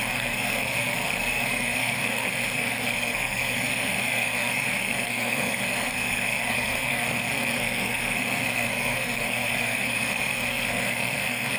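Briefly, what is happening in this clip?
Single-engine propeller plane's engine and propeller running steadily in cruise, close up from outside the fuselage next to the engine cowling, an unchanging drone with no change in pitch.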